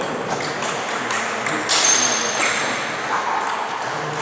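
Table tennis balls clicking against tables and bats, a scattered, irregular run of light clicks. About two seconds in comes one louder sharp click with a brief high ring.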